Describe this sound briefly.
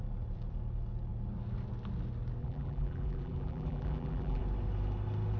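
Car engine running while driving, its pitch rising and falling with the throttle.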